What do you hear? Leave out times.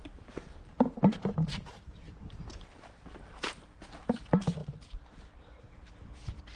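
Footsteps on concrete paving stones while plastic traffic cones are set down over drain covers.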